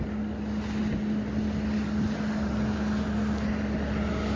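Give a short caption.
Jet ski engine running at a steady pitch as it skims across the water, with wind buffeting the phone's microphone and water spray hissing.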